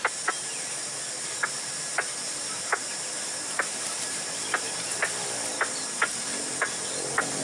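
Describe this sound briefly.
Steady high insect chorus, like crickets.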